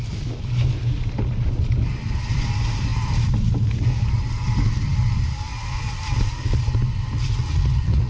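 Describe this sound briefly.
Mountain bike ride noise picked up by a mounted action camera: a steady low wind rumble on the microphone, with scattered clicks and rattles as the bike goes over bumps on a leaf-covered dirt trail.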